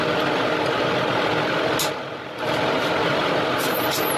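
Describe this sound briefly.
Steady hum of a laminar-flow clean bench's blower fan.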